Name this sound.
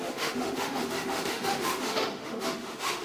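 hacksaw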